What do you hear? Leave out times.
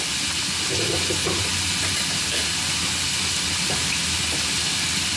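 Diced vegetables frying in a skillet: a steady sizzle throughout.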